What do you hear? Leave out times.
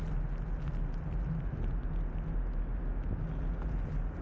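Steady wind rumble on the microphone mixed with the tyres of a blokart (a three-wheeled land yacht) rolling over rough asphalt as it sails along.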